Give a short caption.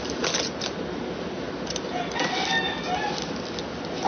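A rooster crowing faintly several times, with sharp clicks and rustles of scissors snipping plastic wrap and a plastic lid being handled.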